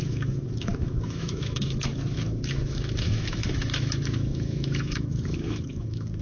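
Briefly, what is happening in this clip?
A boat engine running steadily with a low hum.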